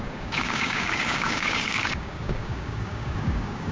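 Hot oil sizzling and crackling, like chicken deep-frying, for about a second and a half before cutting off abruptly; then a quieter low rumble.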